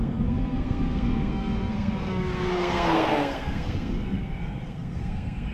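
Electric motor and propeller of an FMS 2000mm de Havilland Beaver RC plane flying overhead: a steady whine that swells and drops in pitch as it passes about halfway through, then rises quickly to a stronger, higher tone near the end as the throttle is opened. Wind rumbles on the microphone underneath.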